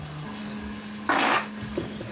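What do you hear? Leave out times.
Wire whisk clicking and scraping against a glass mixing bowl as it stirs thick condensed milk into dry pudding mix.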